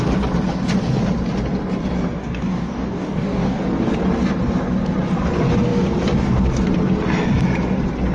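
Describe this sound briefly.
A Suzuki Jimny heard from inside the cabin, crawling over a rough forest track: its engine drones steadily under tyre and track noise, with scattered knocks and rattles from the bumpy ground.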